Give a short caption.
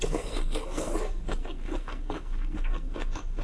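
Fingers peeling and pulling apart soy-sauce-marinated shrimp in their sauce, heard close up as a dense, irregular run of small clicks and crackles over a steady low hum.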